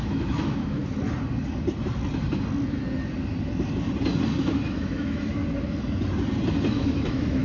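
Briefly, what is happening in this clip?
Double-stack intermodal well cars of a CSX freight train rolling past: a loud, steady rumble of steel wheels on rail, with occasional clacks.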